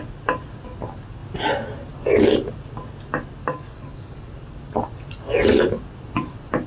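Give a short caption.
Close-miked mukbang eating sounds.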